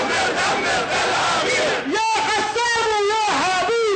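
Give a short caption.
Protest chant in call and response.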